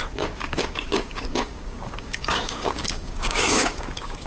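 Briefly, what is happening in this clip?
Close-miked eating of spicy instant noodles.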